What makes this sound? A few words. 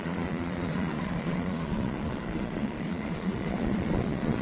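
freight train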